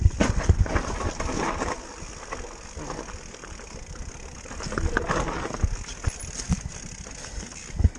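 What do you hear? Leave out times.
Enduro mountain bike riding down a rocky trail: tyres crunching over rock and loose stones, with the bike clattering and knocking irregularly over the bumps, over a constant rumble of wind and ground noise on the handlebar-mounted camera.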